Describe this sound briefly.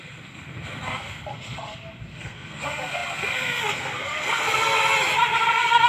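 RC speedboat's electric motor running at speed across the water.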